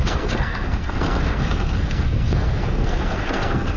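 Wind rumbling on a mountain biker's action-camera microphone while riding a dirt trail, over the rattle of the bike, with frequent sharp clicks and knocks.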